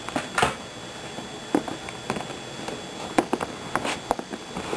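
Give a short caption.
Scattered, irregular light clicks and knocks of a person moving about and handling things in a small room, over a steady hiss.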